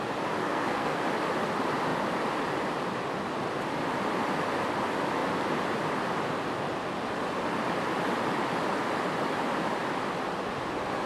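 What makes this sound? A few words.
river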